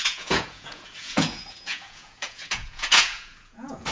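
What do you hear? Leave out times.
Air guns firing on an indoor range.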